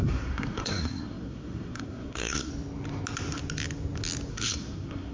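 Wrench tightening the small bolts of the clean-out port plug on a Schmidt TeraValve body: a string of faint, irregular metal clicks and scrapes, a few a second, over a steady low hum.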